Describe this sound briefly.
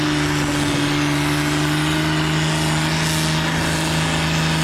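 Modified pulling tractor's diesel engine running hard under full load as it drags the weight-transfer sled.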